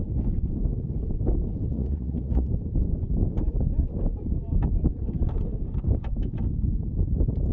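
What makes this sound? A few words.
wind noise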